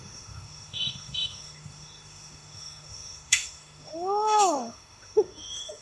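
A cat meowing once, a single call that rises and falls in pitch, about three and a half seconds in. It comes with a few sharp metallic clinks as the metal spatulas and cups are handled on the steel ice-cream plate.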